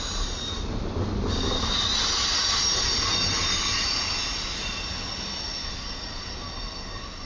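Double-stack intermodal freight cars rolling past over a steady rumble, their wheels squealing in several high steady tones. The squeal swells about one and a half seconds in and slowly fades.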